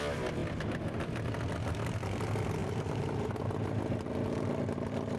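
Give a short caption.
Engine of a homemade lawn-tractor snow vehicle running hard and revving.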